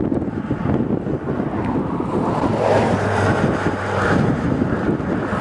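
Wind buffeting the camera's microphone: a continuous gusty rushing noise that swells a little about two and a half seconds in.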